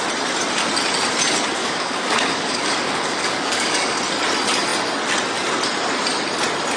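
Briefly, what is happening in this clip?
Rows of steel wire rope braiding machines running together: a loud, steady, dense mechanical clatter and rattle with no pauses.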